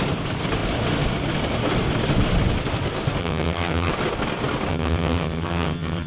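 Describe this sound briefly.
Wooden roller coaster train running down the drop and along its wooden track, heard from the front seat: a loud, continuous rush of wind and clattering rattle of the train on the track.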